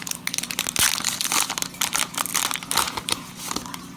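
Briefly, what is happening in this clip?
Foil wrapper of a trading-card pack being torn open and crinkled in the hands.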